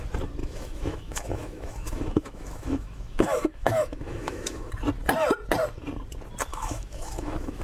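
Close-up chewing and crunching of soft ice, with many short crisp crunches. About halfway through come two short throat sounds from the eater, like a cough or throat clearing.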